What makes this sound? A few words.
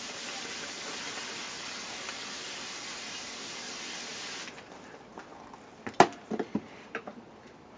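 hose nozzle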